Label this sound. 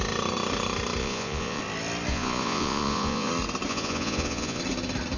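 motorcycle engine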